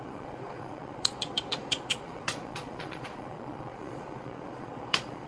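A quick run of about eight sharp clicks, then a single louder click about four and a half seconds in, over a steady low hum.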